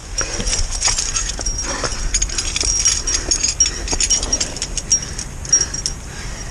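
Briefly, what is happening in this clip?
Climbing gear jingling and clinking: carabiners and cams on a harness rack knock together in scattered light clicks as the climber moves.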